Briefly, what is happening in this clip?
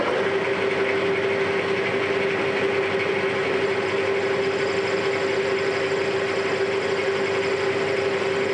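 Metal lathe switched on with a click.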